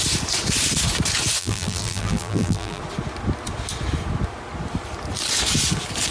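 Crinkling and rustling of the protective plastic wrap on a leather bag strap as it is handled, in bursts at the start and again near the end, with a few light clicks in the quieter middle.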